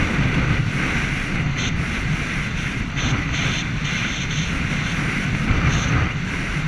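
Wind rushing over a handlebar-mounted action camera on a bicycle descending at high speed: a steady, loud roar with heavy low rumble, from the rider's speed of around 76 km/h.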